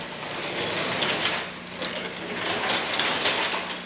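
Wooden sectional garage door being pulled down by hand, its rollers rumbling and rattling along the metal tracks in a few surges.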